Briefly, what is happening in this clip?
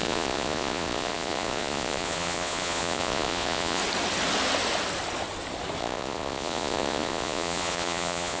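Sea surf.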